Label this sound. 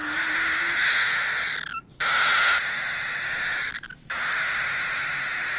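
cockatiel chick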